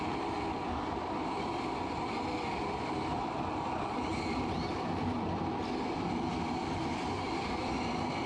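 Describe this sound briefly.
Onboard sound of a radio-controlled drift car lapping a track: a steady mix of electric motor and drivetrain whine with the hard tyres sliding on the smooth floor.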